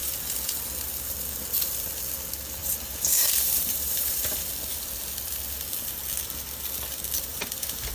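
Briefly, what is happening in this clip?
Chicken quarters sizzling on a grill rack, dripping fat hissing and crackling steadily.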